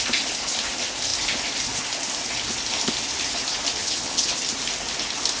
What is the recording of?
Soundscapes > Nature
RAIN Freezing, Cold Winter Night Nicholas Judy TDC
Freezing rain in a cold winter night.
cold, freezing-rain, nature, night, Phone-recording, winter